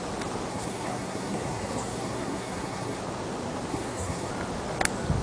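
Steady outdoor background hiss with faint, short high-pitched chirps about every two seconds. Near the end come a sharp click and a few low thumps.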